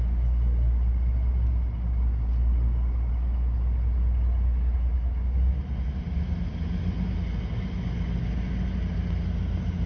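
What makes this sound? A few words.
diesel locomotive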